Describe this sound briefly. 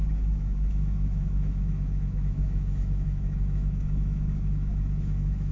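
A car driving slowly, heard from inside the cabin.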